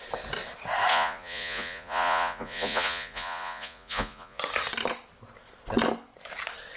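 Close-up crunchy biting and chewing of raw cassava and unripe banana, in crackly bursts about once a second, mixed with sharp clicks of a knife and plate, the loudest a single knock about five and a half seconds in.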